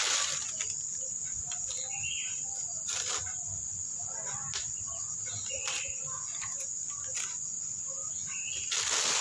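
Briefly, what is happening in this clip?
Thin plastic bag crinkling and rustling in short bursts as fingers dig small chilies out of it.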